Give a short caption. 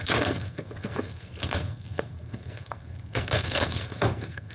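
A sealed trading-card hobby box and its packaging being torn open.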